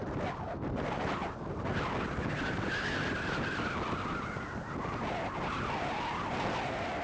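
Wind buffeting the microphone in a steady rush, with a wavering high tone that sets in about two seconds in and slowly slides lower.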